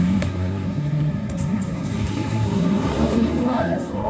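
A low, steady motor hum, with people's voices in the background near the end.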